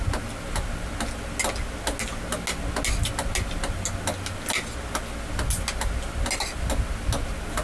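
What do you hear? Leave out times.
Spoon and fork clicking and scraping on plates at irregular intervals while eating, with a few sharper clinks.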